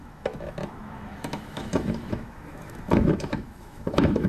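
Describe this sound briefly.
A series of knocks and clicks as the BMW E30's plastic radiator drain plug is worked loose.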